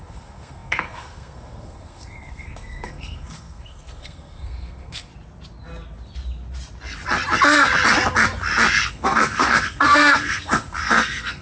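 A flock of domestic ducks quacking loudly, in many repeated calls that start about six and a half seconds in. Before that there are only faint clicks and a few faint chirps.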